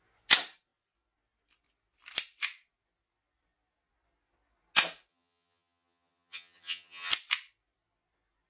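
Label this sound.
toy gun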